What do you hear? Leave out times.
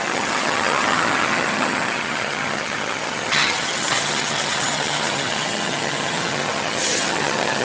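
Engines of vintage buses running among street traffic, growing louder as vehicles pass close.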